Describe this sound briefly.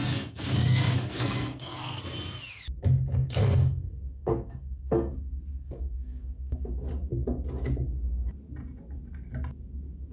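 A power drill-driver running in several short bursts.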